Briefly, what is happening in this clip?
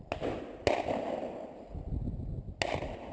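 Shotgun shots.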